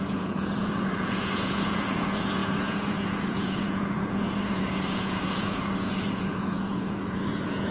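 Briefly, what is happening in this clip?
Claas Lexion 770 TT combine harvester running at work cutting wheat.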